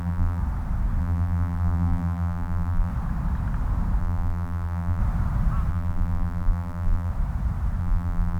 Moorlinse, Berlin Buch - near the pond, ambience
12:19 Moorlinse, Berlin Buch